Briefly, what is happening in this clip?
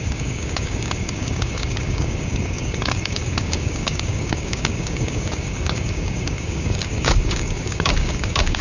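Campfire crackling, with a steady low rumble and sharp pops scattered irregularly, over a constant high drone of chirping crickets.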